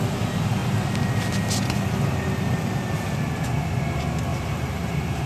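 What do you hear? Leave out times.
Heavy equipment engine running steadily, a low even drone with no change in speed.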